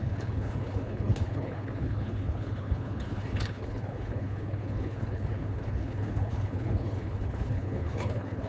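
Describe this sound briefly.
Steel ladle stirring and scraping thick rava kichadi in a steel kadai, with scattered short taps against the pan, over a steady low hum.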